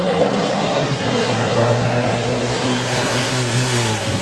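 Engine revving, its pitch dipping and then climbing again.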